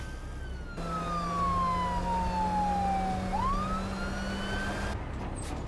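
Police car siren wailing over a car engine running. About half a second in, the siren slides down in one long falling tone, then sweeps sharply back up, with a steady engine hum beneath that stops near the end.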